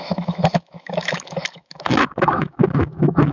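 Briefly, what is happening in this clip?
Water sloshing and gurgling around a camera held in the water, with repeated knocks.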